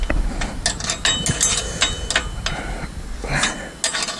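Hand tools clicking and clinking on the metal of a Claas Lexion 460 combine during repair work, irregular sharp clicks two or three a second that thin out after a couple of seconds.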